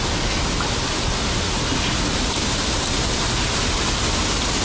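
Strong wind blowing steadily: an even rushing noise with a low rumble of the gusts on the microphone.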